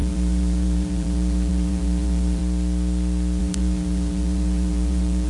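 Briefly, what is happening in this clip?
Steady electrical mains hum with a stack of even tones over light hiss, the empty soundtrack of an archival film transfer.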